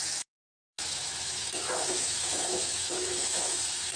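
Tomatoes and green chillies sizzling in hot oil in a steel kadhai while a ladle stirs them. The sound drops out completely for about half a second near the start, then the sizzling carries on steadily.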